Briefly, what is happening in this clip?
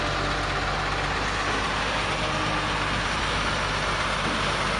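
Cummins six-cylinder turbo diesel engine of a Gradall XL4100 wheeled excavator running steadily.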